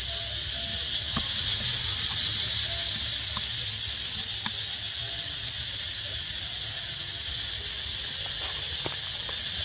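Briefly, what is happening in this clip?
Steady high-pitched drone of an insect chorus, swelling gently every so often.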